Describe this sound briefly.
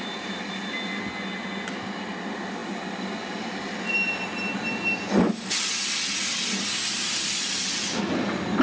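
Steam locomotive 48305, a BR Class 8F 2-8-0, with its train of mineral wagons.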